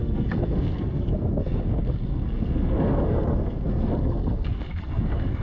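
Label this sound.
wind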